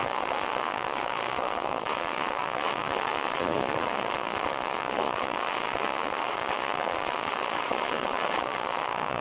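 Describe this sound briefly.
Firecrackers going off on the ground in fast, continuous crackling pops.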